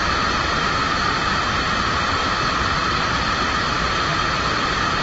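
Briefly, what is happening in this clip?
Steady, even rush of water falling from a rocky waterfall, mixed with the hiss of an action camera's microphone.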